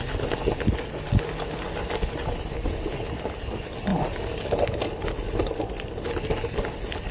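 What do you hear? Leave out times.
Gravel bike riding over a bumpy dirt forest trail: steady tyre and riding noise with frequent rattles and knocks from the bike over the rough ground.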